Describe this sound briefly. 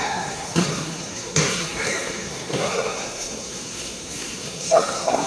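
Basketball game in a large covered court: players' voices calling out, with sharp thuds of the ball on the concrete floor and backboard scattered throughout.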